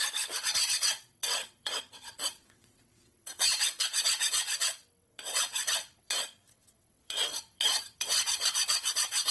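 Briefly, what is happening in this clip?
Flat hand file deburring the edge of a square metal tube, rasping strokes that come in bursts with short pauses between them, some quick and short.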